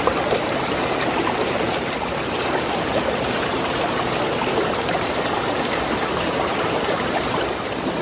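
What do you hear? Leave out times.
Mountain stream running over rocks, a steady rush of flowing water.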